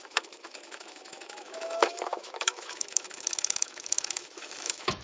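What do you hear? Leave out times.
Ratchet wrench clicking as it backs the TimeSert installation tool out of the freshly set steel thread insert in the aluminum engine block.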